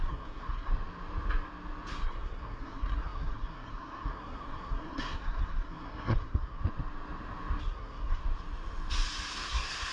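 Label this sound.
compressed air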